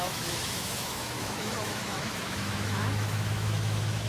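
Steady hiss and rumble of a car heard from inside the cabin, with a low hum that grows louder about two and a half seconds in. Faint voices murmur underneath.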